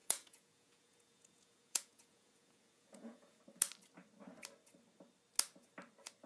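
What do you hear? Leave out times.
Scissors snipping through electrical tape.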